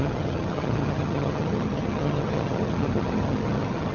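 Open-cockpit biplane's piston engine and propeller running steadily in flight as a deep, even drone, heard from the cockpit with wind rushing past.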